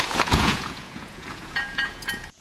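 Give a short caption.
A tall pine tree falling.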